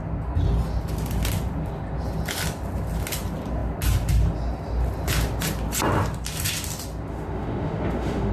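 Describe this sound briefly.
Steel cleaver on a wooden chopping board: scattered knocks and short scrapes as it gathers minced garlic and cuts through an onion, at an uneven pace rather than steady chopping. The loudest knock comes late on.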